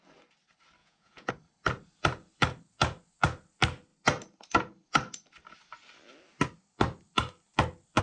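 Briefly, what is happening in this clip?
Repeated sharp chopping blows of a hatchet and hammer into a small wooden tobacco stick, cutting and notching it.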